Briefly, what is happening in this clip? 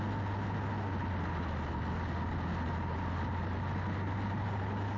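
Onboard sound of a quarter midget race car's single-cylinder Briggs & Stratton Animal engine running hard and loud.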